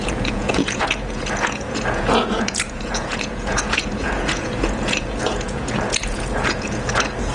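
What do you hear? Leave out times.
Close-miked eating of sardines in tomato sauce with rice: wet chewing and mouth sounds, with many sharp clicks and scrapes of a wooden spoon and metal fork on a wooden board.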